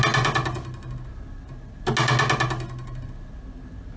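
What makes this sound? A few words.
ruler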